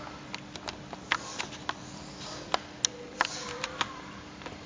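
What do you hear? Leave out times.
Needle and thread being worked through cloth stretched in an embroidery hoop: irregular small clicks and brief rustles as the thread is drawn through the fabric, over a faint steady hum.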